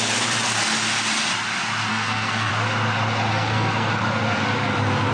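Race trucks' diesel engines running at speed on a circuit, a steady drone. The higher rushing noise eases off about one and a half seconds in and comes back near the end.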